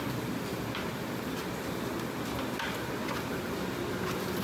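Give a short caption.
Feed soaked in water sloshing as a wooden paddle stirs it in a large tub, over a steady background hiss.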